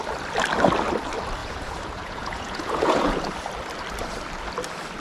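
Small mountain creek running over a shallow riffle, a steady rush of water. Two louder swishes stand out, about a second in and about three seconds in.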